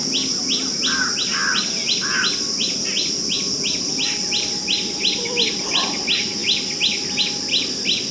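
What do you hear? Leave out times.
Birds calling.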